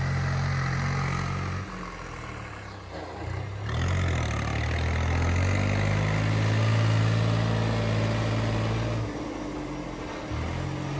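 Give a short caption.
New Holland tractor's diesel engine working hard as the tractor ploughs through deep water, its engine speed rising and falling several times, with the tyres and towed cultivator churning and splashing the water.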